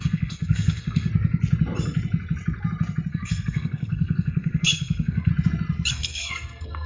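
A small engine runs nearby with a fast, even putter that fades out about six seconds in. Birds call throughout with short, sharp chirps, louder near the end.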